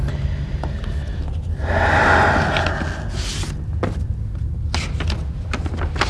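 A folded paper letter being opened and unfolded by hand, with a run of short, crisp paper crackles and rustles in the second half. About two seconds in there is a louder, brief rushing noise, and a low steady hum runs underneath.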